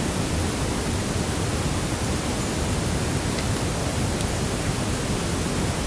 Los Silos, Santa Cruz de Tenerife, España - MIDNIGHT IN TIERRA DEL TRIGO
Opening the WLD2014 in a wonderful place Tierra del Trigo, north of the island of Tenerife, In the pines and in the village.